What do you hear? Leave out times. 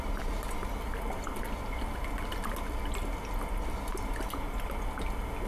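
Balsamic vinegar trickling in a thin stream from a bottle into a plastic measuring cup, with small drips and ticks.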